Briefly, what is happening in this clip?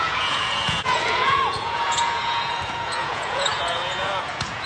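Busy indoor volleyball tournament hall: a steady din of many voices from players and spectators, with repeated thuds of volleyballs being hit and short high squeaks of sneakers on the court.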